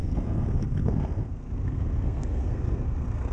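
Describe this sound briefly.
Motorcycle ridden in heavy rain: steady wind noise on the microphone over engine and wet-tyre noise.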